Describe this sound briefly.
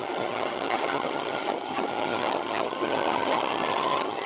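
A DART electric multiple unit train running past through the station, its wheels clattering over rail joints and points. The sound builds up, is loudest for about a quarter of a minute.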